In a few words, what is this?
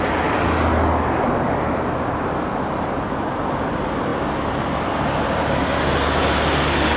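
traffic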